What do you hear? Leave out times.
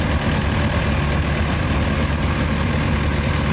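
Nuffield 4/65 tractor's four-cylinder diesel engine working under load as it pulls the sled.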